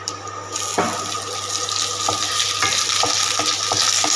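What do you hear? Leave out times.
Curry leaves sizzling in hot oil with mustard seeds in a kadai, stirred with a wooden spatula.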